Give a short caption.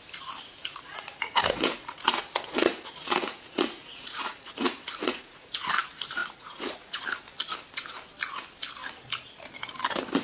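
Ice cubes being bitten and chewed close to the microphone: a rapid, dense run of crunches throughout.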